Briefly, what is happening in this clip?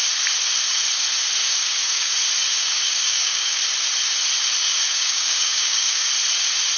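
Water spraying under pressure from a leaking pipe: a steady, high-pitched hiss.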